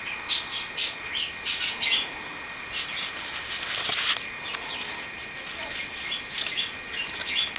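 Paper rustling and crinkling in short scattered bursts as a pleated paper cupcake decoration is handled, with a sharp click about four seconds in.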